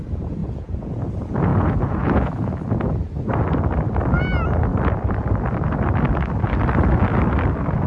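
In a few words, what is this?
cat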